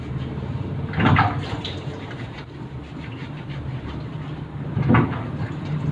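Water and washing sounds as a dog is bathed, faint over a steady low hum, with two short louder sounds about a second in and near the end.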